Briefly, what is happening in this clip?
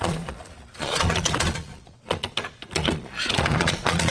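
A power midgate window regulator being wrestled out of a GMC Envoy XUV's midgate frame: irregular bursts of metal clattering, scraping and knocking.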